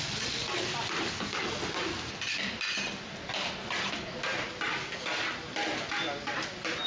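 A metal spatula stirring and scraping in a hot pan at about two strokes a second, over food sizzling, with a brief metallic clink near the end.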